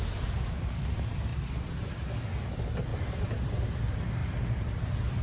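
Steady rumble and hiss of a vehicle driving through heavy rain on wet pavement, with low wind-like buffeting.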